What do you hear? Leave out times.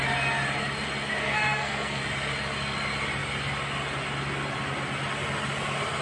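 Diesel engine of a Hyundai wheeled excavator running steadily while it digs and swings.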